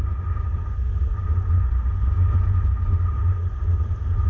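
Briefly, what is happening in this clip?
Strong wind buffeting a GoPro's microphone: a steady low rumble that swells with gusts a few times.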